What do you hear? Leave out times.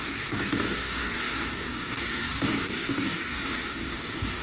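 Green beans and white beech mushrooms sizzling in butter in a frying pan: a steady hiss, with now and then the knock and scrape of a spatula against the pan as they are stirred.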